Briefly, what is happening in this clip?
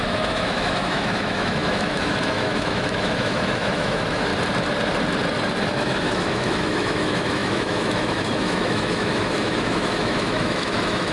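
Ropa Tiger self-propelled sugar beet harvester running under load: a steady mix of diesel engine and conveyor noise.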